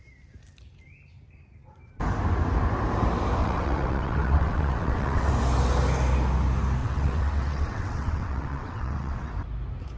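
A few faint bird chirps, then, after an abrupt cut about two seconds in, loud street noise with a deep rumble from passing car traffic, loudest near the middle and easing off toward the end.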